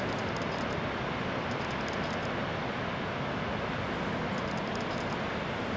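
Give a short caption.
Niagara Falls' water pouring over the brink: a loud, steady rush without a break.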